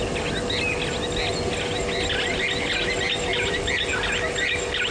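Birds calling: a busy run of short, high chirps that grows denser and louder about two seconds in, over a faint steady hum.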